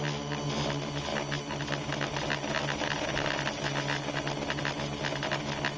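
Multirotor drone's electric motors and propellers humming steadily, heard from the camera on board the drone, with a fluttering buzz over a fixed droning pitch.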